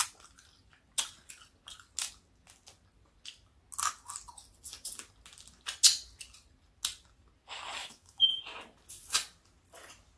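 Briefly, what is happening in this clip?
A person chewing and crunching seafood-boil food close to the microphone: a quick, irregular run of crunches and clicks.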